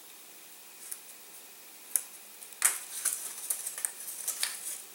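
Small sharp clicks and snaps of thin laser-cut wood parts being popped out of their sheet and handled: a couple of single snaps about two seconds in, then a quick run of small ticks and cracks.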